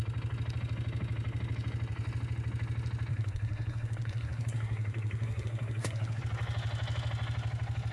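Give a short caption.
Side-by-side utility vehicle's engine running steadily with a rapid, even pulsing, heard from the seat of the moving buggy.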